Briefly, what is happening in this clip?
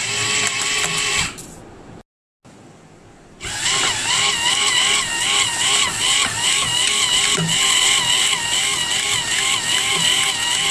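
Home-built banknote counting machine running, its motor-driven rubber rollers feeding banknotes: a whine that wavers up and down in a steady rhythm.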